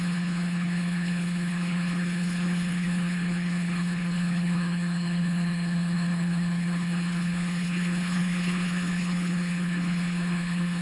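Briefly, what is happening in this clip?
Electric motor and propeller of an EasyStar 2 RC model plane, heard from an on-board camera: a steady whine over rushing air.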